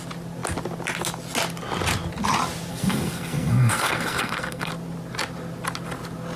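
Clear plastic blister packaging being handled: scattered clicks and taps, with a stretch of crinkling as the accessory tray is lifted out of the box.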